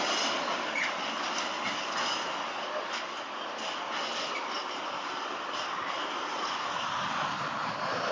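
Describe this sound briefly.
Freight train of tank wagons rolling past behind an electric locomotive: a steady rumble of wheels on rail.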